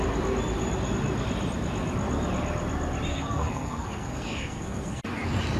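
Bus engine idling with a steady low rumble, and a thin, evenly pulsing high tone over it that stops at a cut about five seconds in.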